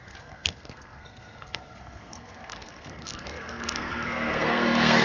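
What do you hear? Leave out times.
A motor vehicle passing close by.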